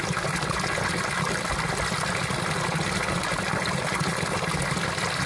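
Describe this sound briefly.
A thin stream of water falling into a shallow pool, splashing and trickling steadily.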